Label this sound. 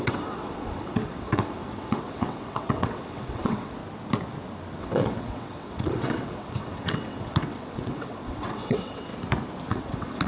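knocks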